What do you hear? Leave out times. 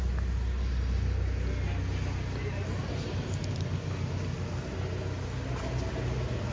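Outdoor village street ambience.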